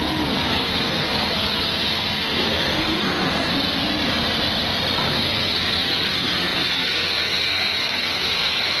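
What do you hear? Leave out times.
Loud, steady rushing of flow through a self-cleaning auto strainer and its industrial pipework during the cleaning process, with a faint wavering hum underneath.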